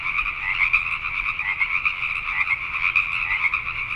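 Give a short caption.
A dense chorus of Pacific tree frogs (Pacific chorus frogs), many calling over one another without a break.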